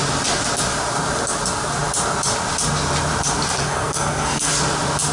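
Light, irregular clicks and ticks, about a dozen, from a spatula working whipped cream out of a glass bowl and spreading it over a génoise sponge sheet, over a faint low hum.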